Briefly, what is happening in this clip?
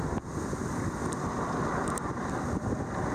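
Wind buffeting the microphone: a steady, loud, rumbling rush that flickers constantly, with no breaks.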